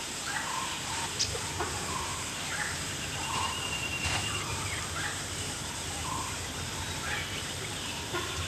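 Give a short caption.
Forest ambience: scattered short bird calls and chirps, some rising or falling in pitch, over a steady low hiss and hum.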